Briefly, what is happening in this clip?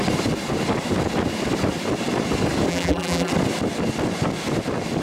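Steady running noise of a train heard from on board: wheels rolling on the rails with the carriage rumbling along at speed.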